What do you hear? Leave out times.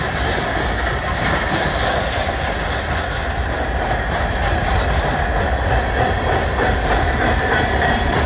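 A freight train rolling past: a steady rumble of steel wheels on the rails with clickety-clack over the rail joints.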